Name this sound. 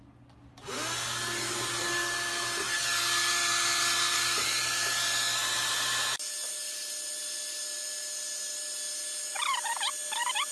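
hair dryer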